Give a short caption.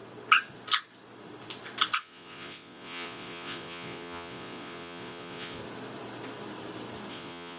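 Crisp fried pani puri shell crackling and snapping as fingers press and poke a hole into it.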